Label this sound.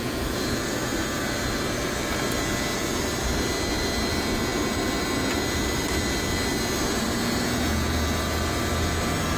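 microturbine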